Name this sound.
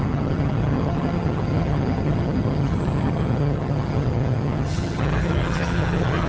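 engine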